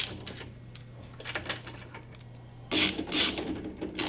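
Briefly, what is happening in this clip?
Socket wrench turning a 7/16-inch socket to back out counterbalance-weight mounting bolts.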